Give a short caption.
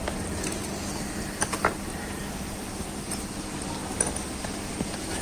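A few light, sharp clicks over a faint steady background.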